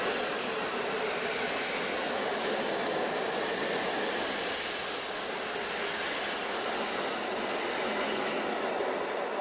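Passenger train coaches running past at speed: a loud, steady rush of wheels on rail and air that begins to die away near the end as the last coach clears.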